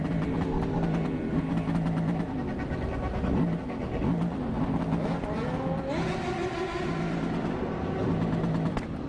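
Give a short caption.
Many motorcycle engines running together in a large group ride, with other bikes revving up and down around the rider over steady wind and road noise.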